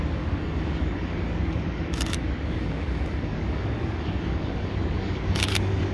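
Steady low outdoor rumble with a low engine hum, with two brief hissing bursts, one about two and a half seconds in and one about five and a half seconds in.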